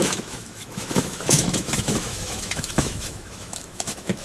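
Rummaging through trash in a dumpster: rustling with an irregular series of sharp knocks and clunks as items are shifted.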